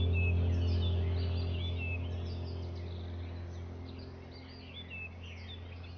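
Small birds chirping rapidly over a steady low hum, the whole sound fading out gradually.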